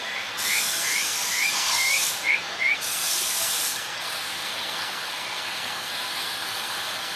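Oriental magpie-robin whistling a run of short upslurred notes, about three a second, each pitched a little higher than the last, stopping about three seconds in. A steady hiss runs underneath.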